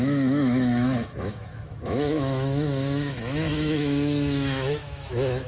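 Dirt bike engine revving hard and pulling under load as the motorcycle launches up a steep hill-climb slope. The engine sound drops away briefly about a second in and again near the end.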